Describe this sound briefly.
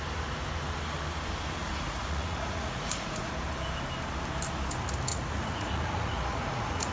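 Small bits of tool steel and saw-blade slivers clinking against each other and against a stainless steel tube as they are handled and packed into it: scattered light clicks.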